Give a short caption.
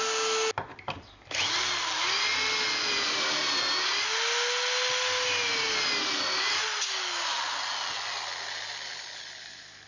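A power tool's electric motor whining steadily, its pitch sagging and recovering as it works into wood.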